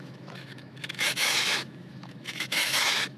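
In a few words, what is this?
dirt scraping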